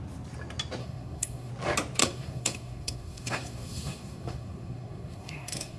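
Metal hand tools clicking and clanking against metal: a handful of sharp, irregular clicks over a couple of seconds, then a brief rattle near the end.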